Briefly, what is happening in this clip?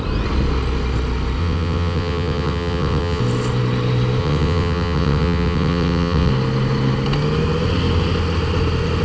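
Yamaha FJ-09's inline three-cylinder engine running at a steady cruise, heard from the rider's helmet.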